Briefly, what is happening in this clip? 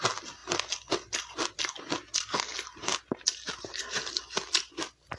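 A mouth crunching and chewing powdery, crushed refrozen ice.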